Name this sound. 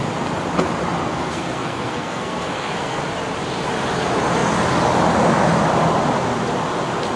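ambient noise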